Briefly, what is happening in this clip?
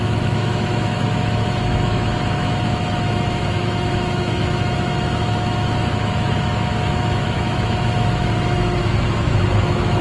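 Boom truck crane's engine running steadily to power the crane's hydraulics as the GIUFFRE telescopic boom extends and lowers, with a steady hydraulic whine over the engine's drone that breaks off briefly now and then.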